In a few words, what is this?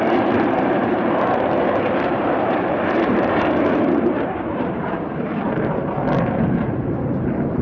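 jet aircraft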